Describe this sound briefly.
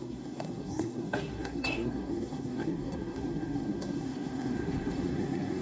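A metal digging tool striking rock several times, sharp clinks with a short ring, while prying out tree roots wedged in stone.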